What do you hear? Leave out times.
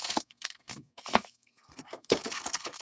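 A trading-card box and its packaging being opened and handled by hand: irregular tearing, scraping and crinkling of cardboard and wrapping, in quick spurts with short pauses.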